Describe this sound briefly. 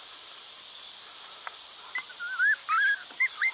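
A rifle bolt being pulled and worked after a blown primer.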